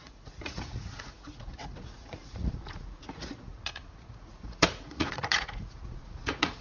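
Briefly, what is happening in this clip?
Ambiano egg cooker being unpacked from its cardboard box: cardboard flaps scraping, and the cooker's stainless base, clear plastic lid and plastic trays knocked and set down on a wooden table in an irregular string of knocks and scrapes.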